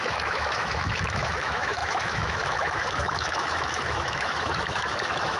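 Steady wash of open river water, with a few faint scattered ticks.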